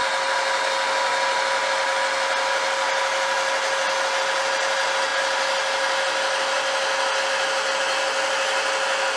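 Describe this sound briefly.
Celestron Evolution 8 telescope mount's slew motor running at speed 9.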